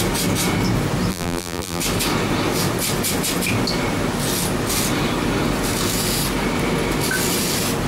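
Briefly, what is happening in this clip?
A Personna Monsieur Charles shavette razor scraping through scalp stubble over shaving gel. It makes runs of quick, faint, crisp scratches.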